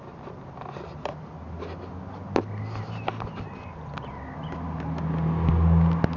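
Low hum of a motor vehicle engine, building from about one and a half seconds in to its loudest near the end, then easing off. Scattered light clicks and rustles run over it.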